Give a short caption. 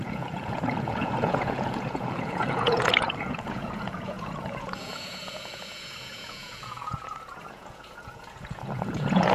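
Scuba diver breathing through a regulator underwater: a short hiss of each inhale.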